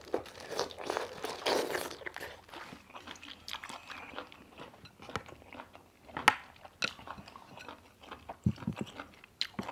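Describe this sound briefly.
Close-up chewing of boiled octopus tentacle.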